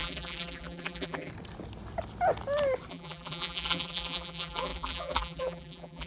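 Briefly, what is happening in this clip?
Boxer puppies crunching and chewing dry kibble, with many sharp clicks and clatters of the pieces.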